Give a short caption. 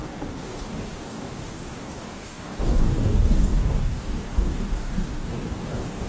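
Steady rain falling.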